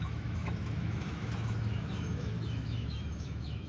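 Old engine oil pouring in a steady stream from the sump drain hole into a plastic catch container, just after the drain plug is removed. Birds chirp in the background in the second half.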